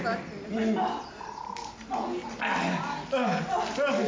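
A man's wordless vocal noises: spluttering through a mouthful of water and excited cries that swoop up and down in pitch, in short bursts.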